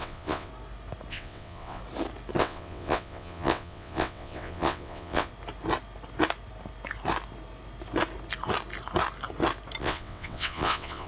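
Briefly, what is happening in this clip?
Close-miked chewing of a mouthful of sesame seeds with passion fruit pulp and anise seed.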